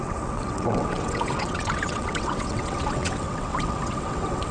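Alligator working a snapping turtle in its jaws: faint, wet, scattered clicks and crackles of the shell and water at its mouth over a steady hiss.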